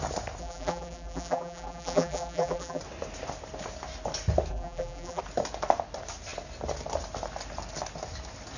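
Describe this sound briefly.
Month-old Hungarian Vizsla puppies moving about and playing, with irregular small taps and clicks of paws and claws.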